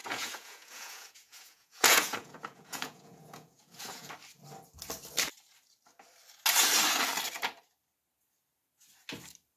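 A sheet of paper rustling as it is handled and sliced with a freshly sharpened machete blade, a test of the edge's sharpness. It comes in several crisp bursts, the loudest starting about one and a half seconds in and about six and a half seconds in.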